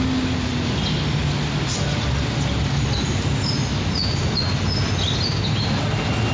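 Boom crane truck's engine running steadily while the crane lifts a sheet-metal stall, a low rumble throughout. Birds chirp several times in short high notes midway through.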